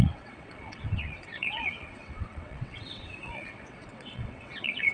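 Small birds chirping in short sliding calls, with a few low thumps of footsteps on stone paving, the loudest about a quarter-second in.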